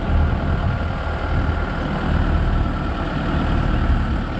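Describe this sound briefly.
Safari vehicle's engine running as it drives, a steady low rumble.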